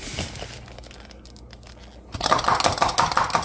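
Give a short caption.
Sugar being added from a measuring cup through a funnel into a glass gallon jug: a few separate knocks and clinks, a short soft pouring hiss.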